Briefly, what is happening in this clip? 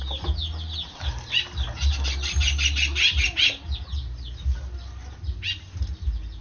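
Young zebra doves fluttering their wings in repeated quick bursts as they jostle to feed from a hand-held feeder. A few short high squeaks come in between.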